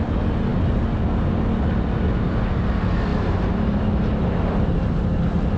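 Motorcycle riding at steady cruising speed: a constant engine hum under a heavy rush of wind over the microphone.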